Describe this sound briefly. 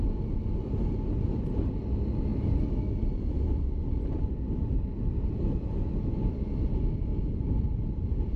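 Adventure motorcycle riding along at a steady pace: the engine runs steadily under a constant whine, with heavy wind rumble on the microphone that gusts louder a couple of times.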